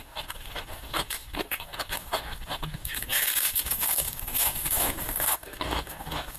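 Kerupuk, the crisp Indonesian crackers, being bitten and chewed close to the microphone: a run of irregular crunches. The densest, loudest crunching comes about three seconds in.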